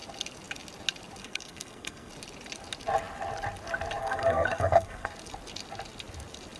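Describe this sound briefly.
Underwater reef ambience: a faint, constant crackle of tiny clicks.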